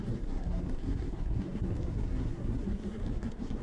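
Royal Enfield Meteor 350 single-cylinder engine running at steady cruising speed, under a heavy, steady rush of wind on the microphone.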